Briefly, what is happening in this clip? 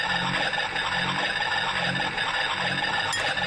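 Bambi battery-powered toy washing machine running with water inside.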